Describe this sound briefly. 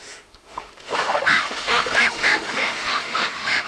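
Ducks quacking and water splashing as a duck is grabbed by hand in a pond.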